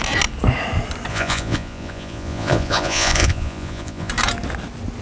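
Clamshell post-hole digger scraping and clinking in a dirt footing hole as loose debris is scooped out, with one sharp click about two and a half seconds in.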